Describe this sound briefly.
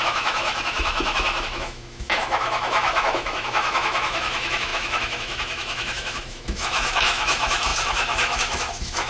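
Wax stick crayon scratching across drawing paper, colouring in stretches of quick strokes with brief pauses between.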